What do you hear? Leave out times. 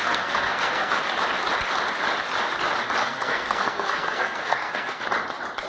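Audience and panel applauding.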